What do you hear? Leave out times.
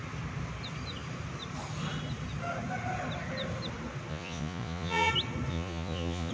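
Chicks cheeping in scattered runs of short, high peeps, with chickens clucking.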